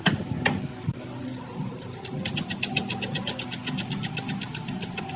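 Two sharp knocks of pine frame pieces being fitted together by hand, then a rapid, even run of light clicks, about seven a second, lasting some three seconds.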